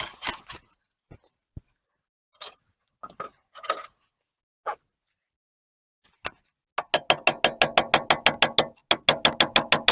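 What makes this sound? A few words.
hammer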